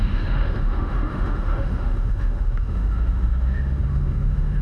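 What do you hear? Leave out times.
Steady road and engine noise of a car driving at highway speed, heard from inside the cabin through a dashcam microphone, with a constant low hum throughout.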